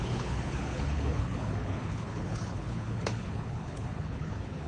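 City street traffic: a steady low rumble of passing cars, with one sharp click about halfway through.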